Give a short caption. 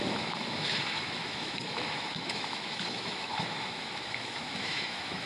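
A congregation rising and shuffling in wooden pews.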